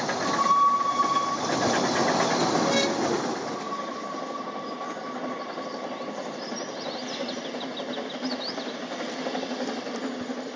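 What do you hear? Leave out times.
Ffestiniog Railway Double Fairlie steam locomotive Earl of Merioneth.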